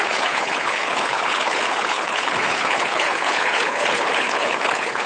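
Large audience applauding steadily, a dense mass of clapping.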